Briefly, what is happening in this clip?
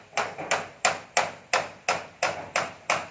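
Hammer blows on a metal sheet roof: a few scattered strikes.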